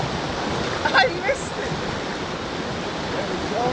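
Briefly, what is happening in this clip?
Steady rushing of a fast-flowing river current around a wading angler.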